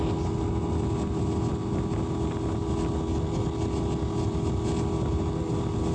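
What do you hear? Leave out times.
Honda 150 hp four-stroke outboard motor running steadily at towing speed.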